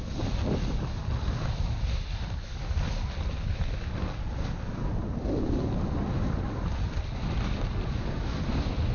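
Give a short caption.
Wind rushing over a GoPro's microphone while snowboarding downhill, with the board sliding and hissing over snow.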